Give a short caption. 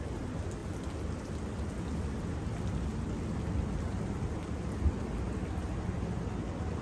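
Steady rain falling, an even hiss of drops on the ground.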